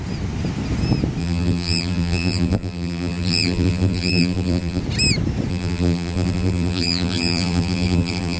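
American oystercatchers giving short, loud piping whistles, each note rising then falling, in spaced pairs and singles through the middle (about seven loud notes, with fainter ones near the start and end). A steady rumble of wind on the microphone runs underneath.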